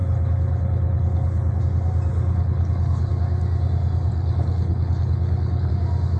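Steady low drone with a fast, even throb, typical of a diesel train engine idling at a platform, with faint steady tones above it.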